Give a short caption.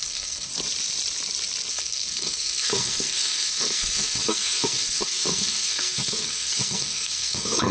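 Finely chopped onions sizzling loudly in hot oil in a metal pot with curry leaves and tempering spices.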